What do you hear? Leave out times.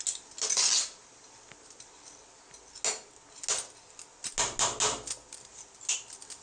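Steel spoon scraping and clinking against a large aluminium pot as par-boiled rice is spread into an even layer for dum biryani. The strokes are scattered and irregular.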